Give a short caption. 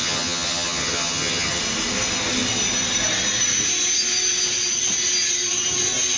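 Steady, loud hiss of steam from a 4-8-4 steam locomotive moving slowly.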